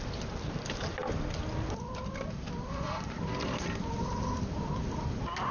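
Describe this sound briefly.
Wood fire crackling faintly in a brick hearth.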